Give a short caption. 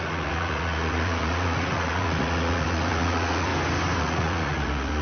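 Caterpillar D6R XL bulldozer's diesel engine working as the blade pushes soil and brush. The engine note dips and recovers a few times under load.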